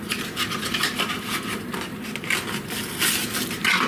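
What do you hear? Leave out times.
Cardboard packaging handled by hand on a desk: boxes slid apart, tapped and set down with scattered sharp knocks and scrapes.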